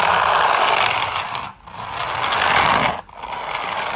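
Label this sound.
toy RC car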